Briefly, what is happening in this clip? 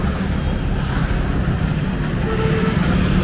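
Roadside traffic.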